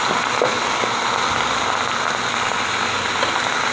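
Buffalo chicken and cheese sizzling on a hot flat-top griddle: a steady crackling hiss. A short knock comes about half a second in, and a metal clank near the end as a dome lid is set down over the food.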